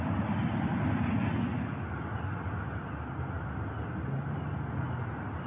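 Steady rumble of road traffic from the surrounding motorway roundabout, swelling slightly as a louder vehicle passes about a second in.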